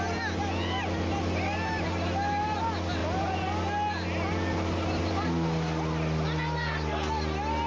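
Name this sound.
tractor engine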